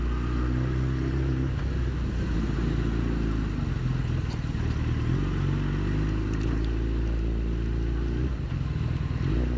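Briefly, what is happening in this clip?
Suzuki Hayabusa's inline-four engine running at low speed, its pitch shifting with the throttle.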